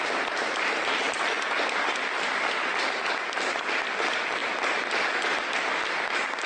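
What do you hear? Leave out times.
Audience applauding.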